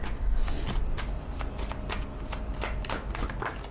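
Tarot cards being shuffled and handled by hand: a quick run of irregular card slaps and clicks, densest in the first second, then sparser.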